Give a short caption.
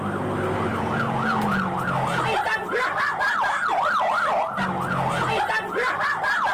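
An emergency-vehicle siren on a fast yelp.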